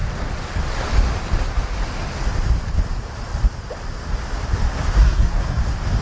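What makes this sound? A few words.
water and wind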